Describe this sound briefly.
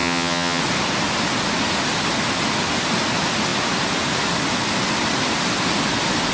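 Waterfall and its river cascade in spate after heavy rain: loud, steady rushing of water over rocks.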